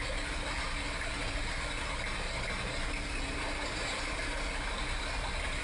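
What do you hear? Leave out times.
Running-brook recording played by a HoMedics sound machine: a steady hiss of flowing water.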